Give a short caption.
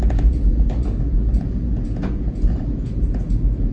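Typing on a computer keyboard: irregular runs of light key clicks, over a low steady hum.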